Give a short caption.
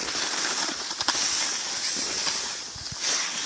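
Cross-country skis hissing as they glide along a groomed snow track.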